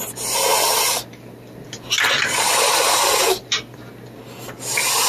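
A feral cat hissing defensively with its teeth bared: three long hisses, the second opening with a sharp spit.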